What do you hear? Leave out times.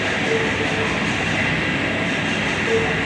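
Steady, unbroken rushing background noise with no distinct events, and faint voices in the distance.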